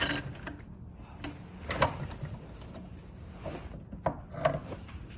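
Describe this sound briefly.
Metal tools and parts being shifted and set in place by hand: a few separate clanks and knocks.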